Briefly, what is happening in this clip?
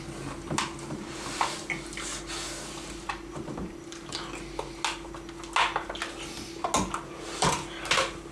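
Plastic spoons clicking and scraping against plastic sundae cups in scattered, irregular clicks.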